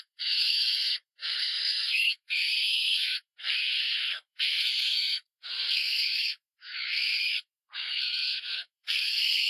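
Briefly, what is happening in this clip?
Mongoose (chồn đèn) calls played as a hunting lure.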